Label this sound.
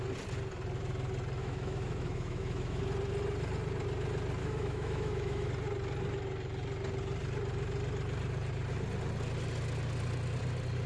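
tractor engine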